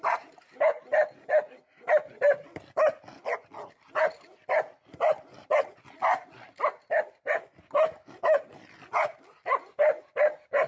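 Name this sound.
dog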